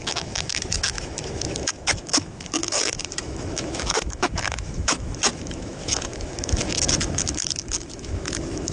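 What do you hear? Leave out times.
Duct tape being pulled off the roll and wound round a metal detector's arm cup: irregular crackling and sharp clicks as the tape peels and sticks.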